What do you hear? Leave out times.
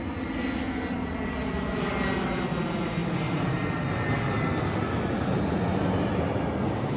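Two jet airliners on final approach pass low overhead one after the other.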